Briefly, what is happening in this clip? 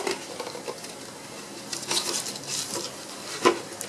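Handling noise from a plastic modem router being turned over in the hands: light scrapes, rubs and clicks in short clusters.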